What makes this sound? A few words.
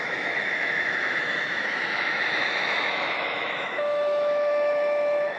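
train horn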